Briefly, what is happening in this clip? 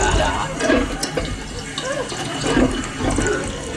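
An old high-level toilet cistern running on and won't stop, while its pull chain is jerked.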